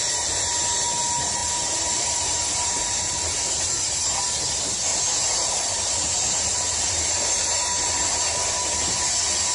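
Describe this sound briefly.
Loaded coal cars rolling past on a curve, their steel wheels squealing and hissing continuously as they rub against the rail, with one steady squeal tone running through the noise.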